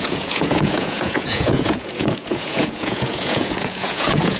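Packaging crackling and rustling with irregular knocks as still-wrapped kayak paddles are handled.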